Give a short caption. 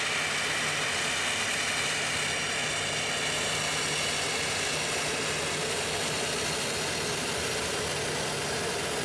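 Boeing 737-300's CFM56 turbofan engines running at low thrust while the airliner taxis, a loud steady jet whine with several held tones.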